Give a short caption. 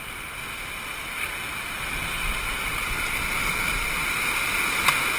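River rapid whitewater rushing past a sweep boat.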